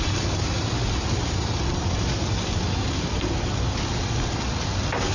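Bacon-wrapped chicken sizzling on a hot gas grill grate, a steady hiss, with two light clicks of metal tongs on the grate partway through.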